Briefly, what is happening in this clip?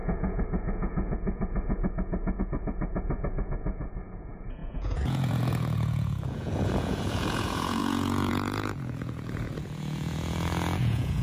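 Dirt bike engines revving, their pitch rising and falling as the bikes accelerate and back off, in several short clips that cut off abruptly.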